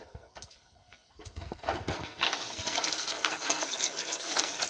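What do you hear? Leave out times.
Cashew seeds roasting in a metal pot over a wood fire, the shells crackling and hissing as their oil cooks off.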